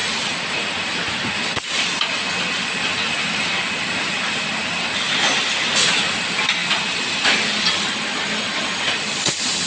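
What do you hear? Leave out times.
Automatic water-bottling line running: steady machine noise and hiss, with frequent sharp clicks and clatter from the conveyor and plastic bottles.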